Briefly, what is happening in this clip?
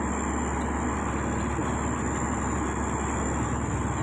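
Diesel engine of a heavy road-building machine running steadily, with a thin, steady high whine over the engine noise.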